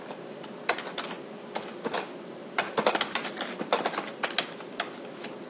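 Computer keyboard typing: scattered keystrokes at first, then a quicker run of keys from about two and a half seconds in.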